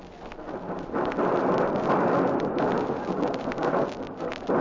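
Electric tram running, recorded aboard London tram 1768: an uneven noisy rumble that grows louder about one and a half seconds in and surges again near the end. It is heard through the crackle and clicks of a worn 1950 acetate disc.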